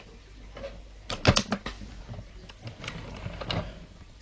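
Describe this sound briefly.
Hard plastic clicks and knocks from a Rescue Bots Heatwave transforming toy as its parts are folded and moved from robot into fire-truck form and it bumps the tabletop. There are a handful of sharp clicks.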